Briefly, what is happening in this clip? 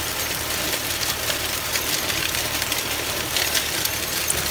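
Tractor-mounted disc plough's steel discs cutting through dry, stony soil: a dense, continuous crackle and crunch of breaking clods and stones over the steady low hum of the tractor engine.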